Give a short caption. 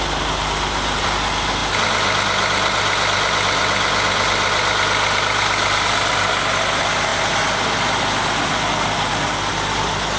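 Car-hauler truck's diesel engine idling steadily with a low hum, its tone shifting a few times.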